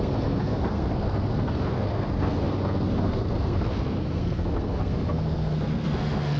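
Motorcycle riding at road speed: heavy wind buffeting on the microphone over a steady engine hum. It cuts off suddenly near the end.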